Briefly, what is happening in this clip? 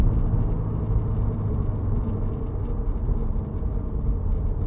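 Engine and road noise heard inside a Subaru BRZ's cabin as the car drives and slows down, with a steady low engine drone.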